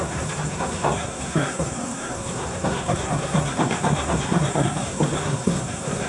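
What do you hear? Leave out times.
Fingertip rubbing in quick short strokes on paper laid over inked plexiglass, a faint scratchy brushing, pressing ink through to the front of the sheet for shading.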